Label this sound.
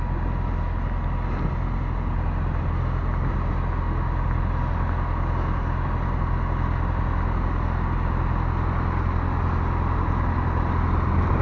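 truck engine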